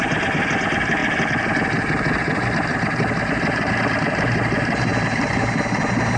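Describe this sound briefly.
Small Mercury outboard motor running steadily close by, a fast even mechanical chatter.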